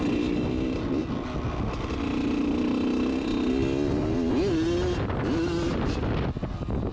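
Dirt bike engine running as the bike is ridden, its pitch rising and falling with the throttle about three and a half to five and a half seconds in. The engine has a freshly honed cylinder and a break-in piston.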